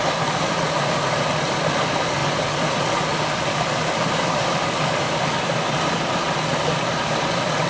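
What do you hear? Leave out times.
A stream rushing steadily, with a faint tick now and then.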